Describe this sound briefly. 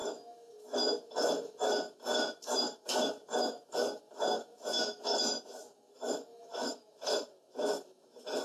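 Steel lock nut being screwed by hand onto the threaded end of a Mahindra tractor gearbox spline shaft, metal working against metal.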